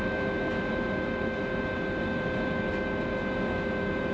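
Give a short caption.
The Silja Symphony cruise ferry's engines and ventilation heard across the harbour: a steady hum with several held tones over an even rumble as the ship gets under way.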